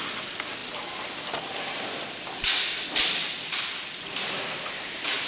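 Water running from a hose fitting onto gloved hands rinsing headed and gutted silver smelt in a steel sink: a steady spatter, with about five louder splashes that each die away quickly, starting a little under two and a half seconds in.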